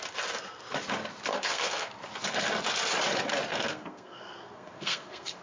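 Hook-and-loop (Velcro) strips ripping apart as a stainless steel trash can is pulled up off a van floor step: a run of clicks and rips, the longest and loudest about two and a half seconds in, ending about three and a half seconds in.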